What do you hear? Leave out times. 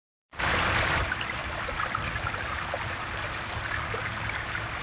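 Small backyard waterfall splashing and trickling over stacked stones.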